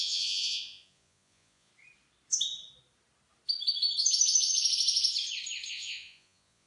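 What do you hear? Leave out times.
European goldfinch singing: phrases of rapid twittering trills.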